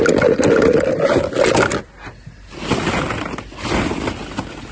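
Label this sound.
plastic balls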